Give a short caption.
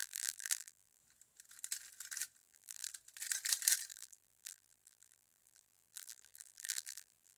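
Square-1 puzzle being turned at speed: quick spurts of plastic clicking and scraping as its layers turn and slice, with short pauses between them.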